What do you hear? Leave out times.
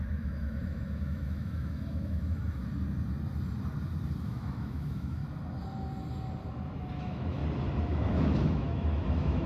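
London Underground tube train arriving at the platform.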